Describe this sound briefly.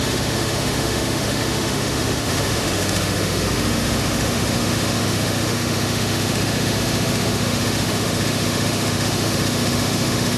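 An engine running steadily at a low, even speed.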